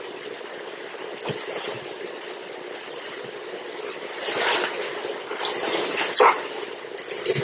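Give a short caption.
Hands and small fly-tying tools working at a vise: scattered soft clicks and rustles over a faint steady hiss.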